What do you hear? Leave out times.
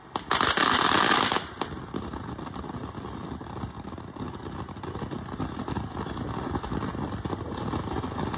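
A ground fountain firework burns through its stages.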